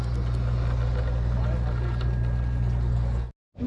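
Sportfishing boat's engine running steadily, a low, even drone. It cuts out abruptly for a moment about three and a half seconds in.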